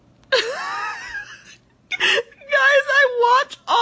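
A woman's high, wavering voice, half laughing and half crying: a loud breathy gasp that rises in pitch about half a second in, a short sharp breath near two seconds, then a drawn-out wavering wail.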